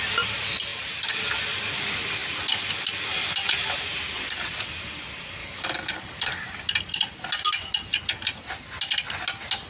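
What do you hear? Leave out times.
Metal clicks and clinks of a spanner working the release-lever adjusting nuts on an ACE hydra crane's clutch pressure plate.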